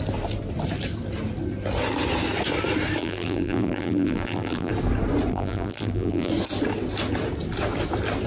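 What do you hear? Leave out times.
Close-up eating sounds: chewing and mouth clicks from rice and mutton curry eaten by hand. There are many short, soft clicks and a few slightly louder stretches of chewing.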